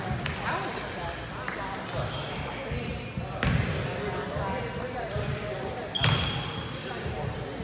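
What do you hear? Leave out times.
A basketball bouncing on a hardwood gym floor, a series of single thuds, under the talk of players and spectators.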